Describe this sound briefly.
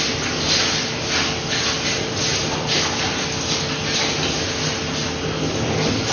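Towel rubbing briskly over a wet dog's coat, a rustling scrub in quick repeated strokes, with a steady faint hum underneath.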